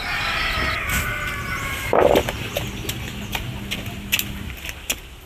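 Knife working over freshly dug turmeric rhizomes, cleaning off roots and soil: scattered light ticks and snaps, with one sharp knock about two seconds in. A faint wavering tone sounds in the background during the first two seconds.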